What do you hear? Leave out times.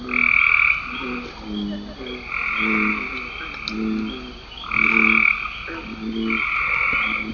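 A night chorus of frogs calling over one another.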